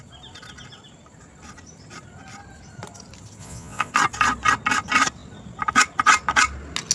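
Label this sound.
rooster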